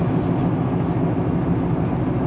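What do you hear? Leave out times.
Steady running noise of a moving car, engine and road rumble, heard from inside the cabin.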